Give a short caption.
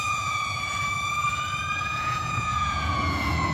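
Fire engine sirens sounding while the trucks respond.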